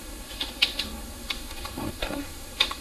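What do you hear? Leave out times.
Typing on a computer keyboard: scattered, irregular keystrokes with pauses between them, over a low steady hum.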